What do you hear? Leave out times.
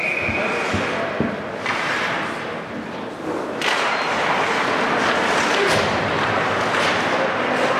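Ice hockey play in a rink: scattered thuds and sharp knocks of the puck, sticks and players against the boards and ice.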